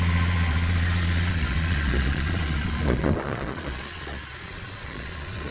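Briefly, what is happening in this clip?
1983 Suzuki GS1100G's air-cooled inline-four running at a steady idle just after a cold start.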